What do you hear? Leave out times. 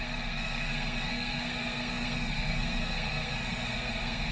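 CNC milling machine running an adaptive clearing toolpath.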